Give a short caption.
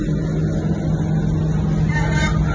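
Perkins 1106A-70TAG3 six-cylinder turbocharged diesel engine of a 200 kVA generator set running steadily at its governed 1500 rpm, heard up close as an even drone with a strong low hum.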